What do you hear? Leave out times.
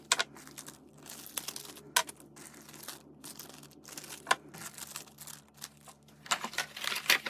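Hands handling a cardboard shotgun box and the parts of a Benelli M2 SP: irregular rustling and crinkling of packaging, scraping, and small metal clicks and knocks as parts are taken out and fitted.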